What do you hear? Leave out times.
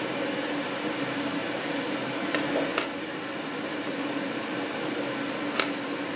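A steady machine hum with a fixed low tone, as from a kitchen appliance running. A few light clicks and clinks of utensils and dishes on the countertop come over it.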